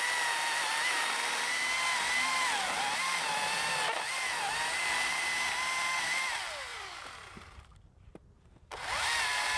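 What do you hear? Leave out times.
Husqvarna T535i battery chainsaw running at full speed and cutting a log: a steady high electric whine that dips in pitch as the chain bites.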